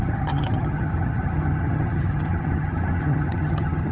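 Steady low rumble of a car's road and engine noise heard from inside the cabin, with a few light clicks and crackles.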